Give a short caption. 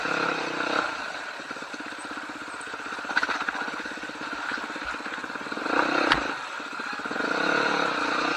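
Enduro trail motorcycle engine running, its level swelling and easing several times as the throttle is opened and closed.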